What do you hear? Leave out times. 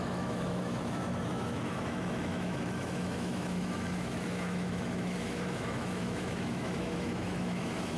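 A 1999 Mori Seiki SH-400 CNC horizontal machining center cutting metal under flood coolant. A steady low hum runs under the constant hiss and splash of the coolant spray.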